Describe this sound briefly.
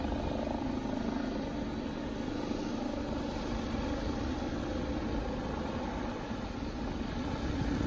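Air ambulance helicopter lifting off from a rooftop helipad and climbing away, its rotor and engines running loud and steady.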